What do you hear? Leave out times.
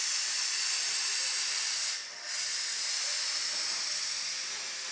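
Air suspension on a bagged Toyota Hilux dumping air: a loud hiss as the truck lowers onto the ground.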